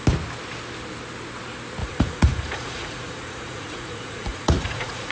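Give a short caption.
Strikes landing on an Everlast heavy bag.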